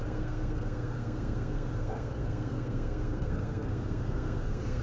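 A steady low rumble and rustle on a cheap spy-pen camera's built-in microphone, typical of the pen rubbing against clothing as the wearer moves, with a low hum underneath.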